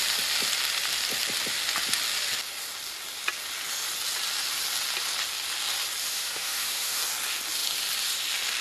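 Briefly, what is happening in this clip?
Potatoes and mushrooms sizzling in a frying pan over a Finnish candle log fire.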